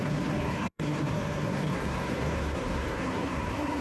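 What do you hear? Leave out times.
Hotpoint-Ariston Aqualtis front-loading washing machine running with a steady motor hum.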